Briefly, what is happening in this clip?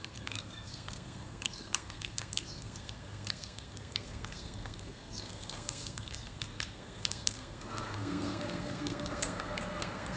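Baby monkey chewing a soft banana, with faint wet mouth clicks and smacks coming irregularly.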